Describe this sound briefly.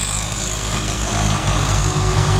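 Tractor diesel engines, a Swaraj 855 FE and a John Deere 5050D, running loudly under heavy load as the tractors work in deep mud. The engine note changes pitch several times.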